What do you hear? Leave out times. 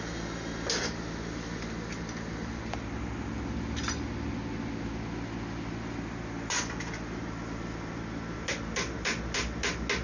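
A hammer tapping on a metal engine casing.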